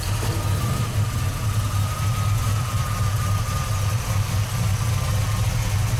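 Ford 302 cubic-inch small-block V8, with a Holley four-barrel carburettor, headers and Flowmaster dual exhaust, idling steadily with the hood open.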